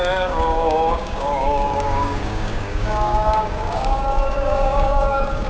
Antigonos, Greece - Welcom to my village